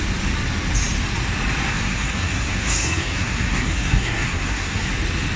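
High-speed flow-wrap packing line running: a steady machine drone, with a short high hiss twice.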